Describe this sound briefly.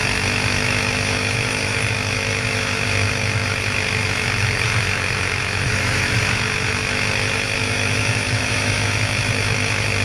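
Single-cylinder Honda clone engine of a dirt-oval racing go-kart running flat out near 6,000 rpm, heard on board. Its pitch dips slightly and recovers a few times as the kart goes through the turns.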